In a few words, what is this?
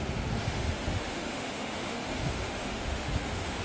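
stream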